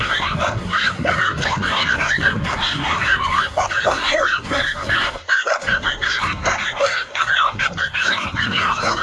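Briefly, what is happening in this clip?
Several dogs barking continuously and over one another while they bait a monitor lizard.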